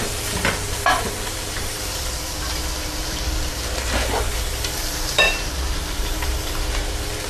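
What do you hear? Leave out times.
Hot oil sizzling in a wok.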